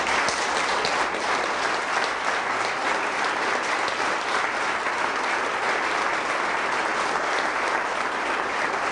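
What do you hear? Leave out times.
Audience applauding, breaking out all at once and carrying on steadily.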